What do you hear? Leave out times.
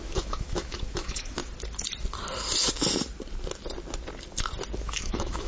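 Close-miked eating sounds: wet bites and chewing of fresh strawberries with whipped cream.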